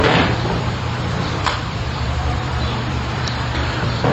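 Lecture-room tone with a steady low hum, a soft rush of noise at the start and one sharp click about one and a half seconds in.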